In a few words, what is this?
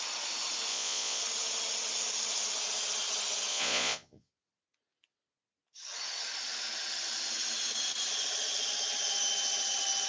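cordless drill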